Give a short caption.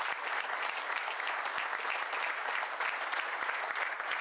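Audience applauding: many hands clapping in a steady, dense wash.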